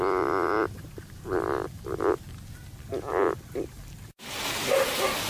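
Banded bullfrogs croaking from a crowded bucket: four drawn-out, buzzy croaks, the first the longest. The sound then cuts off abruptly to a steady hiss.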